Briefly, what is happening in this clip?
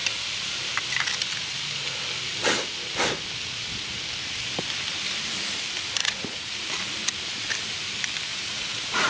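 Fire-heated stones searing the fatty side of short beef ribs and other marinated meats: a steady sizzling hiss, broken by a few sharp clicks. The fat is crisping under the hot stones.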